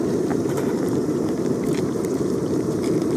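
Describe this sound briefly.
Gas canister camping stove burning with a steady even hiss while just-boiled water is poured from a metal mug into an instant-noodle cup, with a few faint clicks.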